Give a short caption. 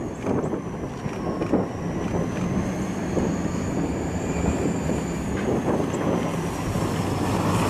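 Diesel locomotive pushing a wedge snowplow through deep snow: a steady engine rumble under a rush of snow, with short crackles and a thin high whine that slowly wavers up and down.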